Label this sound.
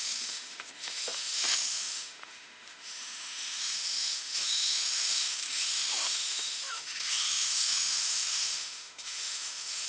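RC truck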